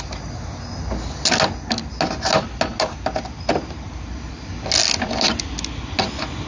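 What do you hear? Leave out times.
Hand ratchet and socket clicking in short, irregular runs while bolts of a door latch striker plate are turned, with metal tool clatter and scraping in between.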